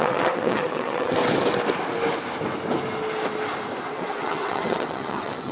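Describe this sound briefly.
Bombardier CRJ-100LR regional jet passing low on landing approach, its two rear-mounted GE CF34 turbofans giving a steady whine that falls slowly in pitch, over gusty wind buffeting the microphone.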